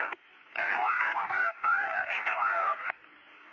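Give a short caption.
Radio voice transmissions over a narrow, hissy channel, too garbled to make out.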